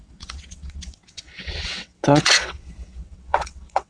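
Light clicks and a brief soft rustle of small objects handled on a workbench, ending with two sharp clicks as things are set down.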